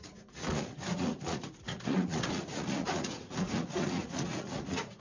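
Hand saw cutting back and forth through the plaster of Paris (POP) ceiling at the edge of a broken-out hole, a rapid rasping of repeated strokes. The sawing starts about half a second in and stops just before the end.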